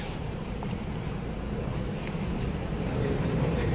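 Automatic upper-arm blood pressure monitor's pump inflating the cuff: a steady motor hum that grows gradually louder as the cuff pressure builds.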